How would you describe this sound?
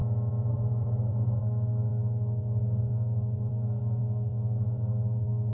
Sound effects > Objects / House appliances
shot-bangchordstring-03
A collection of sounds made banging and scratching a broken violin